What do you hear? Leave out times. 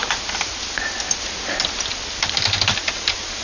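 Typing on a computer keyboard.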